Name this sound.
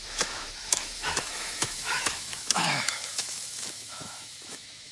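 digging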